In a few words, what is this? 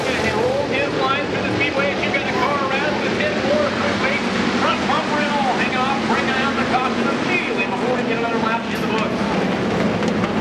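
race car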